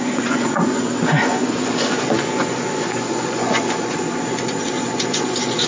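A few light knocks and clicks of handling, the loudest about a second in, over a steady faint high-pitched whine; no drill runs.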